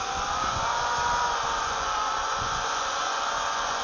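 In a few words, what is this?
electric chainsaw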